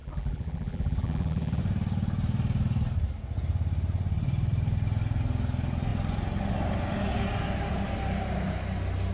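A small engine running steadily with a low hum, briefly dropping off about three seconds in before picking up again.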